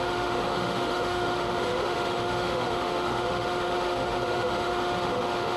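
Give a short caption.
Steady mechanical hum with a fixed tone, carrying on unchanged.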